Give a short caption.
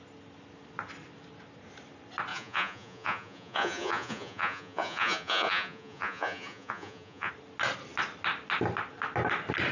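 Kitchen knives chopping boiled potatoes on wooden cutting boards: irregular sharp taps of the blades on the wood.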